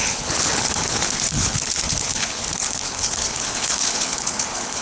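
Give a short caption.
A person blowing into a dry-grass tinder bundle that holds a smouldering ember, coaxing it to flame.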